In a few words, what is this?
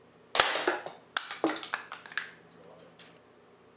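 air rifle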